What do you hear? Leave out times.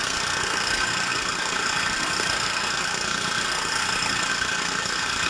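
Boyer No. 1 pneumatic hammer driving a beading tool into a boiler tube end, a loud, rapid, unbroken hammering as the tool is steered round to flare the tube end out against the tube plate.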